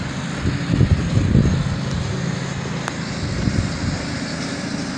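A steady low engine hum from distant machinery or traffic, with low buffeting on the microphone in the first couple of seconds and a single sharp click about three seconds in.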